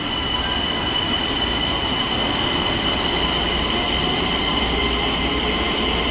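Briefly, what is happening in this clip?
Long Island Rail Road M9 electric train pulling out of an underground platform.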